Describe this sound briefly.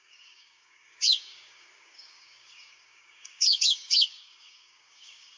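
House sparrow chirping.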